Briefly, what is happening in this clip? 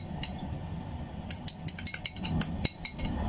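Metal spoon clinking and scraping against ceramic dishes while spooning garlic chilli sauce, in three quick clusters of light taps.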